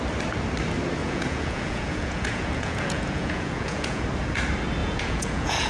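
Steady road-traffic noise from a busy highway, with scattered light clicks and a short burst of hiss near the end.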